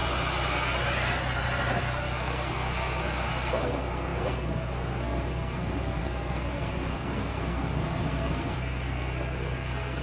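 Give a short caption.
Dryer-vent cleaning brush on a flexible rod scrubbing inside the vent duct.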